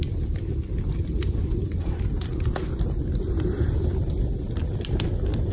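Wood campfire burning, with scattered sharp pops and snaps from resinous pine over a steady low rumble.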